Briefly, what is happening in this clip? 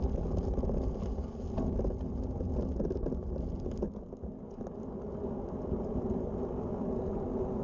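Road bike on carbon wheels rolling along, its tyres rumbling over a gravel path.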